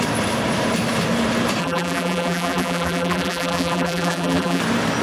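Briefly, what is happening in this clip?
A passenger train hauled by an electric locomotive runs past close by, its wheels clattering over the rail joints.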